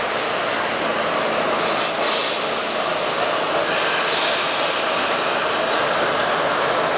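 R68 subway car running through the tunnel, heard from inside the car: steady noise of wheels on rails, with a brief high hiss about two seconds in and more hiss from about halfway through.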